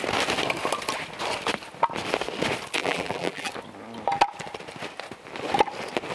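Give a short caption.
Split cedar firewood pieces knocking and clattering together as they are picked up and gathered into armloads, with boots crunching in snow. A few sharper wooden knocks stand out.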